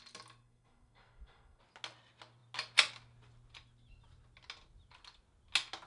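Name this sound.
rifle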